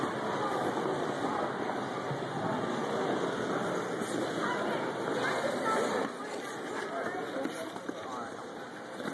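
Indistinct voices over the general noise of an indoor ice rink, with a sharp knock about seven seconds in.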